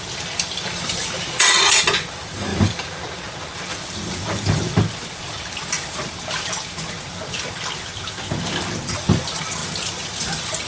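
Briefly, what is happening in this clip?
Water running at a kitchen sink.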